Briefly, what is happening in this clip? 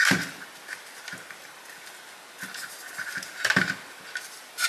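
Scattered light clicks and small knocks.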